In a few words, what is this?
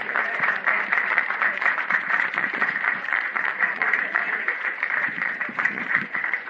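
applause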